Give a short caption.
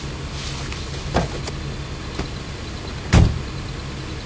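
A car door handle clicking open.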